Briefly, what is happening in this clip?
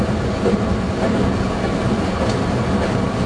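Meitetsu Panorama Car electric train running at speed, heard from inside the front cabin: a steady rumble of wheels on rail with clickety-clack over the rail joints.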